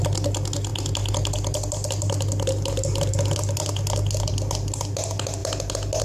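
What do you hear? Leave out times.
Rapid, uneven clicking and tapping made with the fingers on the face, cheeks and open mouth, the body used as a percussion instrument.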